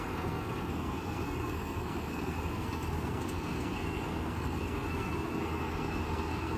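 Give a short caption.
Farmtrac 6055 tractor engine running steadily under load, driving a Panesar TMC-800 tractor-mounted mini combine harvester as it harvests wheat. The threshing machinery adds a continuous mechanical whir.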